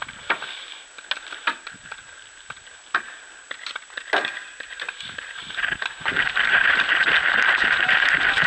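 Scattered sharp pops of paintball fire, then from about six seconds a dense, louder crackling rustle of the player moving through dry grass.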